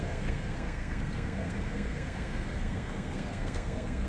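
Outdoor street ambience: a steady low rumble with faint, indistinct voices of people nearby.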